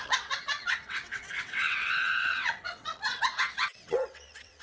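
A dog vocalizing in quick, high yips and barks, with a drawn-out high whine about two seconds in; the run cuts off suddenly near four seconds, followed by a single lower bark.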